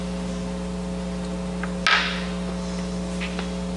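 Steady electrical mains hum, with a single sharp click about two seconds in and a couple of faint ticks.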